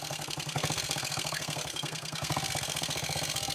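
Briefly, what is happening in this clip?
Classic trials motorcycle's engine starting and running with a rapid, even beat.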